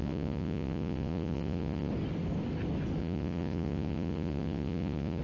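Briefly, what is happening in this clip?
Jet airliner's engines and rushing air heard inside the passenger cabin during the climb after takeoff: a steady, loud, low rumble.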